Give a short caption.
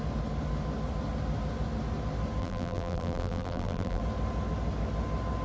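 Two EMD GP38-2 diesel-electric locomotives passing slowly at restricted speed, their 16-cylinder EMD 645 engines running with a steady low drone.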